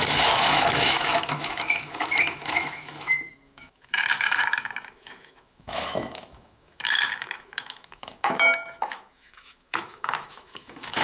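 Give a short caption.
Hand-cranked rotary drum grater grinding hazelnuts: a steady rasping grind in long runs while the handle turns.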